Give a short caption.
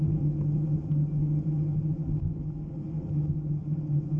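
Bicycle riding noise on pavement: a steady low rumble and hum from the tyres rolling and wind on the camera, with a few faint clicks.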